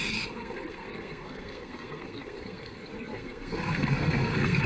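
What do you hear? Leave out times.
A diver breathing through a scuba regulator, heard underwater.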